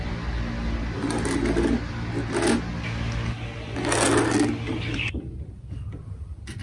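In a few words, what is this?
marking tools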